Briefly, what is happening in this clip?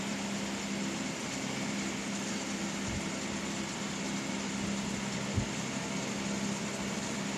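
A steady low hum runs throughout, with a few faint low knocks.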